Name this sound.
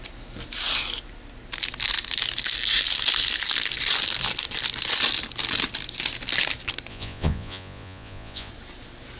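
card pack wrapper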